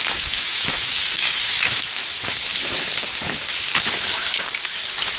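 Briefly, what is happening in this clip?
Steak and asparagus frying: a steady sizzle with scattered pops and crackles.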